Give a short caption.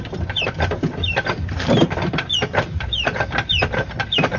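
Clicks, knocks and rattles of front suspension parts being shifted by hand while a coilover strut is lined up with the spindle.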